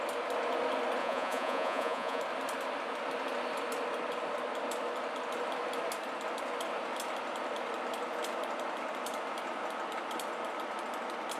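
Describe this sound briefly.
Diesel locomotive engine running steadily at idle: a loud, even drone with several held tones and a fast metallic clatter over it.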